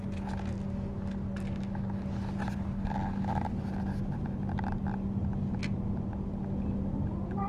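A cat meows once near the end, a single call that rises and then falls in pitch. Under it runs a steady low hum, with scattered light scrapes and clicks earlier on.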